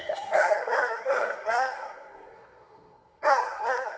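A dog barking: a quick run of about four barks, a pause, then another loud bark or two near the end.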